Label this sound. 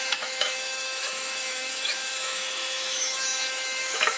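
planer, drill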